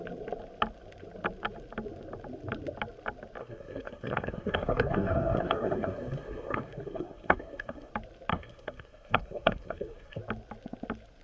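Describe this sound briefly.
Underwater recording of a diver's exhaled bubbles.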